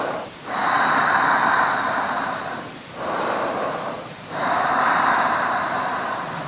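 A woman breathing slowly and audibly in and out, with long, even breaths and short pauses between them.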